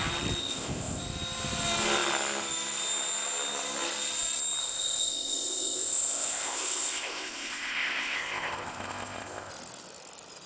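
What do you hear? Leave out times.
Compass Atom 6HV electric RC helicopter in flight and coming down to land: rotor blade noise with a high electric-motor whine, its pitch gliding downward.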